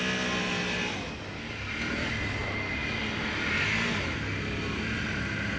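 Can-Am Renegade ATV engine running under way, its pitch rising as it accelerates just after the start, with further swells in revs around one and a half and three and a half seconds in.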